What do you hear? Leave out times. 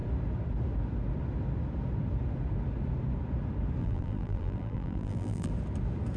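Steady low rumble of a car's tyres and engine at highway speed, heard from inside the cabin.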